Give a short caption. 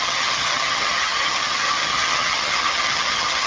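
Heavy hail with golf-ball-sized stones pelting down in strong wind.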